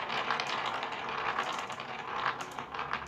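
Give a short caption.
Glass marbles rolling and clattering down a wooden marble-run slope with a winding groove: a dense, continuous rattle of many small clicks as they knock along the curves.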